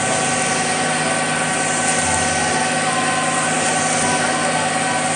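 Concrete mixer truck's diesel engine running at a steady pitch, driving the turning drum as it discharges concrete down the chute.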